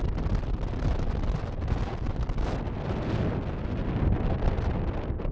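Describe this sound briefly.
Loud wind buffeting the microphone, over a steady low rumble of a moving vehicle's road and engine noise.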